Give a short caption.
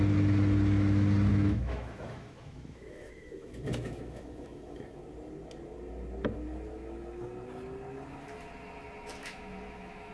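Samsung WW90K5410UX front-loading washing machine running its calibration cycle with the drum empty.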